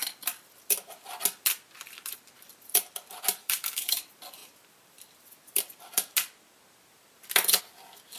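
A fingerboard clicking and clacking against a handboard deck and a wooden tabletop as fingerboard tricks are tried: sharp taps in several quick clusters with short pauses between, the loudest cluster near the end.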